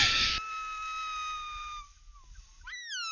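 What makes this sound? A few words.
whistle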